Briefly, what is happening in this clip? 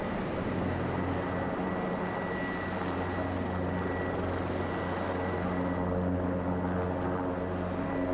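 Bell 525 Relentless helicopter running on the ground with its rotors turning: a steady rotor beat under a high turbine whine held on one pitch.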